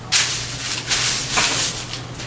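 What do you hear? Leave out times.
Hand spreading flour over parchment paper: several soft, dry swishing strokes.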